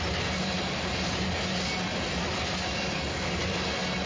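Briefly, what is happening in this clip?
Tank cars of a freight oil train rolling past: a steady, loud rumble of steel wheels running on the rails.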